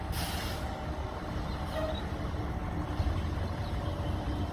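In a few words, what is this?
street ambience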